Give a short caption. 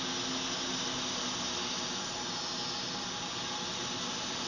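Hot air rework station blowing a steady hiss over a BGA chip, with a faint steady hum underneath, melting the solder to lift the chip off the board.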